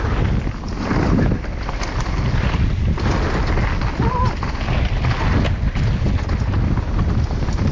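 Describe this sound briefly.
Wind rushing over a helmet-mounted camera's microphone during a fast downhill mountain-bike descent, with the tyres running over dirt and rocks and frequent knocks and rattles from the bike on rough ground.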